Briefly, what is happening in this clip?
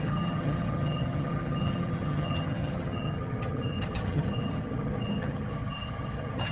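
Propane-fuelled forklift engine running, its pitch rising and falling as it manoeuvres.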